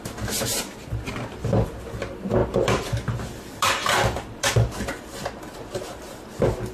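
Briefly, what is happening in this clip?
Cardboard packaging of a Panini Immaculate baseball box being handled and opened: irregular taps, knocks and short sliding scrapes as the lid comes off and the inner card box is lifted out.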